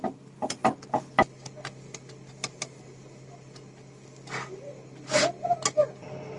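Spatula tapping and scraping on a non-stick frying pan while an aloo paratha is pressed down and moved: a string of short sharp clicks with a couple of longer scrapes, then a faint steady hum takes over about six seconds in.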